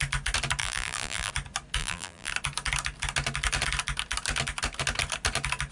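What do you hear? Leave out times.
Stock Eyooso K-620 hot-swap TKL mechanical keyboard with Outemu Red linear switches and stock PBT OEM-profile keycaps, typed on steadily. A quick run of separate key presses comes first.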